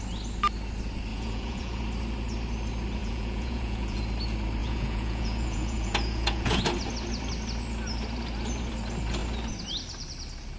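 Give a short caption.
Diesel engines of a tractor and a JCB backhoe loader running steadily under load, hauling a heavily loaded sugarcane trolley through shallow water.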